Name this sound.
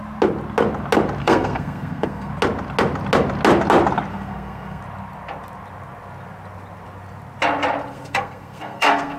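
hammer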